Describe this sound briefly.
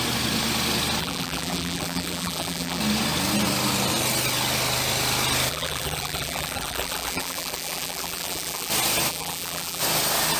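Engine of a high-pressure sewer jetter running steadily under load with a hissing wash of noise, while the jetting hose scours hardened grease out of a 75 mm sink drain line.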